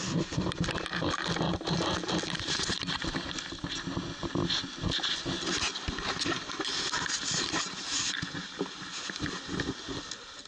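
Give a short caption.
Footsteps and shoe scuffs on rough rock and grit as people walk an uneven cave passage, a steady run of irregular crunches and scrapes.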